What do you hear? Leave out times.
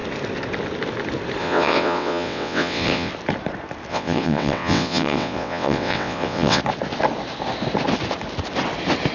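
Bicycle rolling over wet pavement and brick paving: steady tyre noise with frequent irregular rattling clicks.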